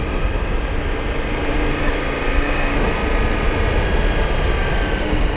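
Motorcycle riding along at a steady pace: the engine running faintly under a heavy, steady low rumble of wind noise.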